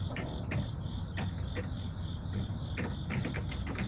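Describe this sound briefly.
Backyard hens: a steady run of irregular sharp taps from hens pecking.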